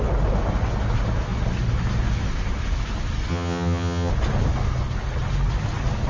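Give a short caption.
Car driving over a muddy, waterlogged dirt road, its tyres splashing and churning through puddles, under wind buffeting the outside-mounted microphone with a steady low rumble.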